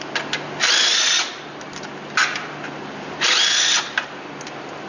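Cordless power tool spinning out transmission oil pan bolts in three short bursts, with small clicks between them.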